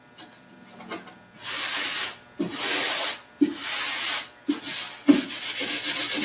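Wax paper rubbed by hand over a painted canvas, spreading clear gesso: a series of rubbing strokes starting about one and a half seconds in, ending in a longer run of quick back-and-forth strokes.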